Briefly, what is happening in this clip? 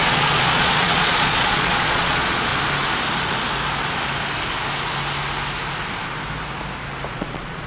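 A motor vehicle passing close by on the street.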